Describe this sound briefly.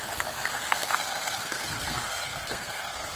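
Drift trike's hard rear wheels rolling and sliding over snow-covered ice, a steady rough hiss with a few faint ticks, slowly fading as the trike moves away.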